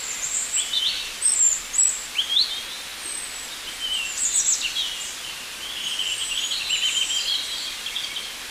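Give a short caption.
Birds chirping and calling: many short, quick chirps and whistles that come in clusters, over a faint steady hiss.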